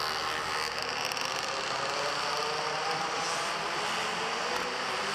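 Several go-kart engines running at once on the track, their pitches slowly rising and falling over a steady loud drone.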